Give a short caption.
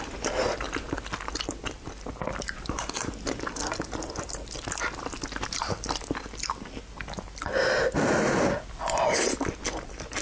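Close-miked eating: chewing and wet mouth sounds of soft, saucy food taken from a spoon, with many small clicks and smacks.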